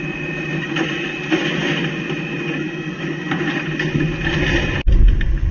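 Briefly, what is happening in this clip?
Natural-gas automated side-loader garbage truck running, with a steady high whine from its hydraulics as the arm works the bins.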